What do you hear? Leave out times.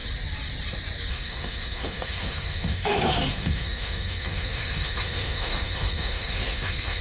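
Crickets chirping at night, a steady high-pitched pulsing trill.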